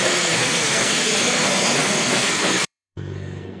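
Pressure cooker venting steam past its lifted weight valve: a loud, steady hiss that cuts off suddenly about three seconds in, leaving a faint low hum.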